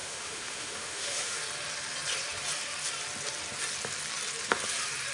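Chopped pineapple cooking in sugar syrup in a wok, sizzling and crackling as the liquid boils down toward dry. A wooden spoon stirs it in the second half, with one sharp click against the pan near the end.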